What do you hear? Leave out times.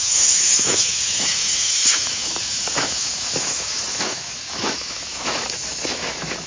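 Compressed air hissing out of a four-tire air-down hose system as a tire chuck is unhooked from a valve stem.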